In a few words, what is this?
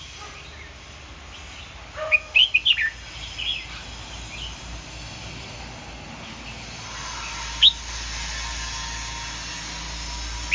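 bulbul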